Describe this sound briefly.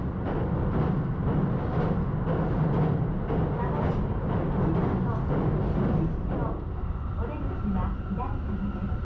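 Steady running rumble of a commuter electric train heard from inside the carriage, wheels rolling on the rails. Faint passenger voices sit underneath.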